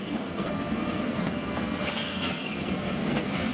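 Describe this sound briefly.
Train passing close by: a steady, loud rumble of wheels on rail with clickety-clack.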